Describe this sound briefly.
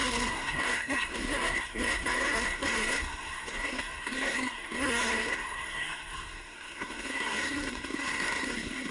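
Dirt bike engine heard from on the bike, revving up and down with the throttle over a rough trail, its pitch rising and falling constantly.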